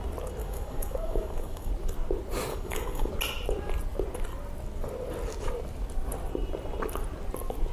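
A person chewing mouthfuls of pav bhaji (soft bread rolls and mashed vegetable curry) close to the microphone, with irregular wet clicks and smacks of the mouth.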